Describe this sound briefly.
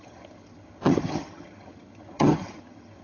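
A sword striking a coffin lid again and again.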